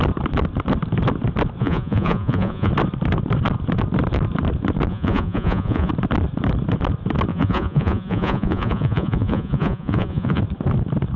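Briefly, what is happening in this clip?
Strong wind buffeting the microphone as a loud, steady low rumble, with many small clicks and knocks throughout.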